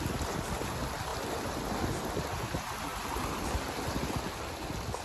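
Car driving through deep floodwater: a steady rushing and sloshing of water pushed aside by the car, over a low rumble.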